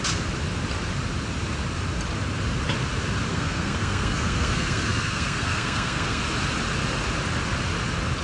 Aglonas basilica, Latvia, wind
strong winds in Aglonas basilica place. mics hidden under the shrubs